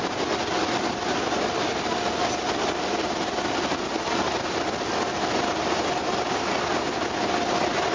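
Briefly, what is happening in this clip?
Steady running noise of a ferry under way: a broad, even rushing din from engines and water with a constant hum through it.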